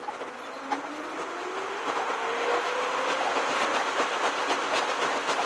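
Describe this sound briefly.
Ohmi Railway 100 series electric train (ex-Seibu 101 series) pulling away and gathering speed.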